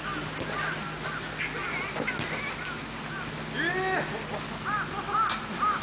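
A ball kicked sharply about two and a half seconds in, with a few lighter knocks of play, while a bird calls over and over in short rising-and-falling notes that come evenly, about two a second, in the last couple of seconds. A louder, lower call comes about four seconds in.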